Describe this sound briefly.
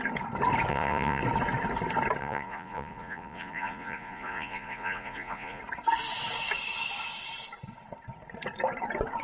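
Scuba diver breathing underwater through a regulator.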